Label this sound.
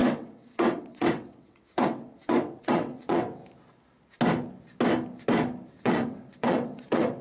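hammer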